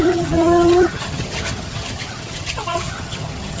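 A child's voice holding a long drawn-out sung or called note that sinks a little and wavers before stopping about a second in, followed by a brief faint call near the end.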